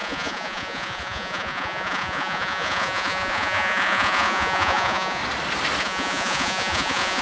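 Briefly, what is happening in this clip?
Road traffic on a wet, slushy road below: a steady hiss of tyres that swells and fades as vehicles pass, with wind buffeting the microphone.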